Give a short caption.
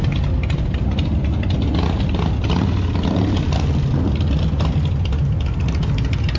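Motorcycle engines rumbling as several bikes ride slowly past close by.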